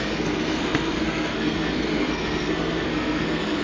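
Steady background hiss with a faint low hum underneath: room tone with no distinct event.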